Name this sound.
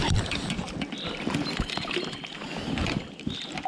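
fish splashing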